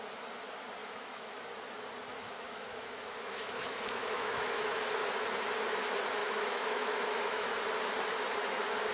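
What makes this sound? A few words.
honey bees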